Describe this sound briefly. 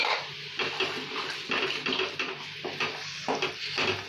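Wooden spatula stirring thick mashed aubergine mixture in a coated frying pan.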